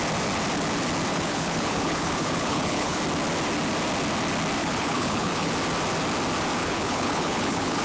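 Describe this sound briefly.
Cummins diesel standby generator set running at steady speed during a mains power outage, very loud and close.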